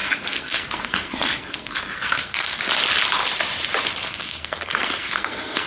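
Foil bag crinkling as it is handled and pulled open, a quick irregular crackle.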